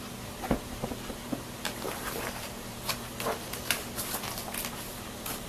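Paper rustling with short clicks and crinkles as the pages of a picture book are handled and turned, starting about half a second in, over a faint steady hum.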